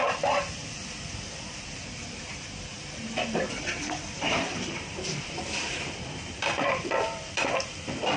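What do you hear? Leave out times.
Chopped garlic sizzling in hot oil in a nonstick frying pan, stirred with a plastic spatula that scrapes and taps against the pan again and again.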